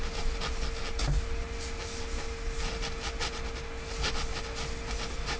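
Metal crochet hook and acrylic yarn scratching and rustling softly as half double crochet stitches are worked, with scattered light ticks and a low thump about a second in. A steady faint hum runs underneath.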